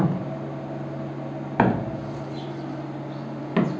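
Three short taps on an interactive touchscreen board's glass, about two seconds apart, over a steady low hum.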